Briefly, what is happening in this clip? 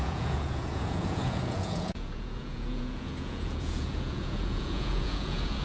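City street traffic.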